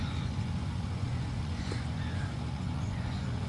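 Steady low engine hum, like a vehicle idling, holding an even level throughout.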